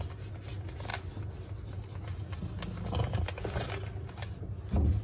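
Sticky lint roller rubbing and scraping over a cat's fur, with scattered crackles and clicks over a low rumble and a louder thump near the end.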